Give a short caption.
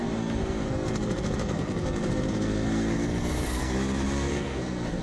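Vespa PX scooter's two-stroke engine running on the move, its pitch rising and falling as it speeds up and eases off.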